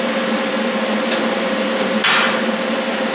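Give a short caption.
Steady hum with two sharp knocks of something hard.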